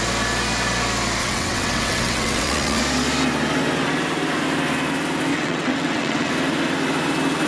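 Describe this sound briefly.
Compact tractor engine running steadily as the tractor travels, heard from the driver's seat.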